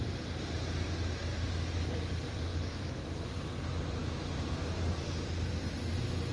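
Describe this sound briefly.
Steady low rumble of city street noise: distant traffic and urban hum, with no distinct single events.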